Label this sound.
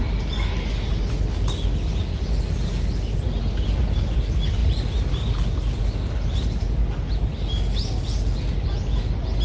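ambient noise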